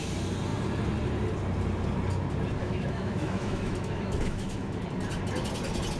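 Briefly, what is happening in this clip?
Diesel engine of a 2012 NABI 416.15 (40-SFW) transit bus heard from the back seats, running steadily.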